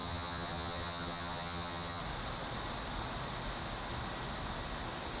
A four sided arched brick enclosure in a courtyard, facing North East.
Maryland, USA, 3 September 2019